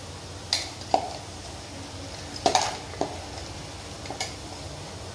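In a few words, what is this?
spoon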